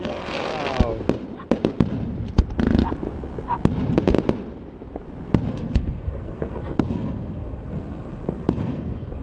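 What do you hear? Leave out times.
Fireworks display.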